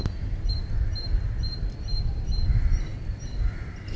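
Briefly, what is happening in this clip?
Crows cawing in short calls, several in quick pairs, over steady high chirping of small birds and a low rumble.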